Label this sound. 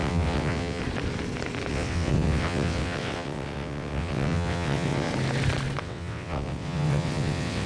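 rain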